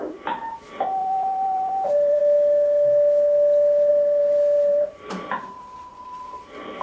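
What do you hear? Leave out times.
Fire dispatch radio recording played over a loudspeaker.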